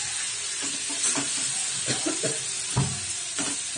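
Chilli-sauce masala sizzling in oil in a white-coated frying pan, with a steady hiss, while a wooden spatula stirs it. The spatula knocks and scrapes against the pan several times, loudest about three seconds in.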